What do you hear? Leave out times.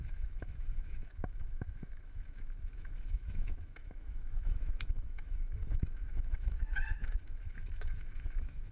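Mountain bike rolling over a dirt forest trail: wind rumbles on the bike-mounted microphone, and the bike rattles and knocks over bumps.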